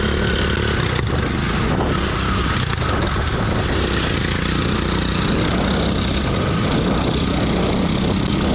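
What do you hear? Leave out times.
Motorcycle engine running evenly as the bike is ridden at a steady pace.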